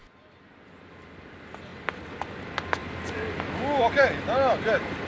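Outdoor field ambience with wind-like noise growing steadily louder, a few sharp taps about half a second apart around two to three seconds in, and a voice calling out near the end.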